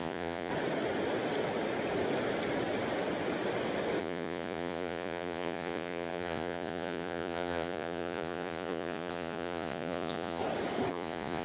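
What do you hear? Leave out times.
A small mountain stream running over rocks: a steady, even rush of water.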